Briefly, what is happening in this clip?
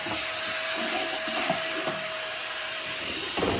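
Vacuum cleaner with a crevice tool running steadily as it sucks dust out of a wooden dresser drawer, with a thin steady whine.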